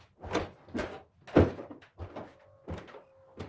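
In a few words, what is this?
footsteps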